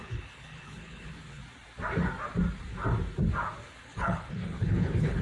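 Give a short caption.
Irregular knocks and thuds from the upstairs neighbours' apartment, heard through the ceiling, in clusters.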